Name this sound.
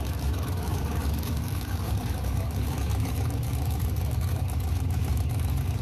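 car engine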